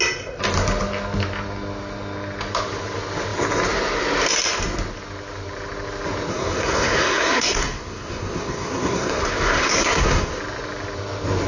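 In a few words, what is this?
hand mixer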